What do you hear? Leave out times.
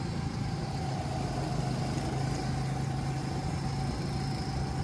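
Go-kart engine running steadily at speed, heard from the driver's seat: a continuous drone with a whine that wavers slightly in pitch as the kart takes the corners.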